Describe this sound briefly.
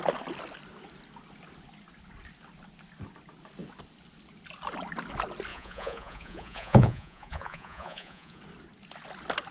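Kayak paddle strokes.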